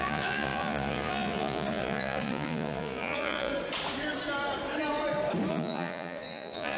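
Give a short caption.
Handball match sounds in a large sports hall: a handball bouncing on the court floor, shoes squeaking, and players and spectators shouting, all with the hall's echo.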